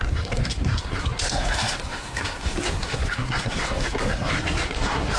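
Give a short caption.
Dense, loud rumble of rapid knocks and rubbing from a camera strapped to a moving dog's back, mixed with the dog's close panting.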